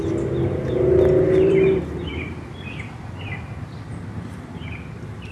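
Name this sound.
bird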